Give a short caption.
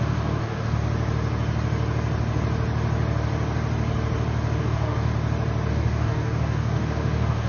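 Scrap car shell baler's hydraulic power unit running with a steady low drone as its grab arm works.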